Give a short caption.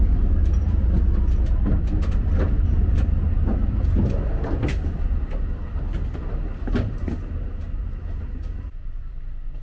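A moored ferry's engines running with a steady low hum.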